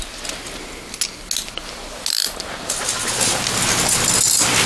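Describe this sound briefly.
Metal handcuffs clicking and ratcheting shut.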